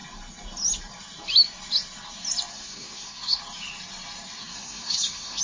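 Male crimson sunbird giving rapid, sharp, high-pitched chirps (ngeriwik), each sweeping downward, about seven at irregular intervals, the loudest a little under one and a half seconds in.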